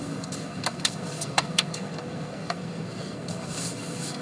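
Car driving, heard from inside the cabin: a steady low engine and road rumble, with scattered light clicks and knocks over it.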